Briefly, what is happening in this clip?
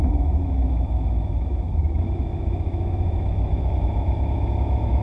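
Motorcycle riding slowly: a steady low rumble of engine and wind noise on the dashcam's microphone.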